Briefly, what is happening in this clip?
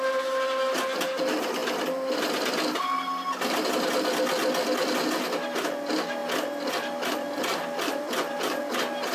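Stepper motors of a Trinity Labs Aluminatus 3D printer, which drives its axes with lead screws instead of belts, whining as the print head lays down infill.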